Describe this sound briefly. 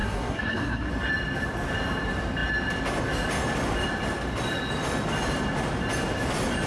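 Passenger train moving along a station track.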